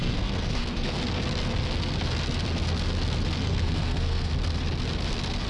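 Steady road and tyre noise with a low drone, heard from inside a car's cabin while driving on the highway.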